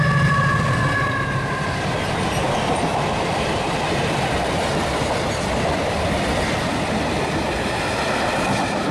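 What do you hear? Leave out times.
Colas Rail Class 70 diesel locomotive approaching and passing with a loaded spoil train, its engine growing steadily louder.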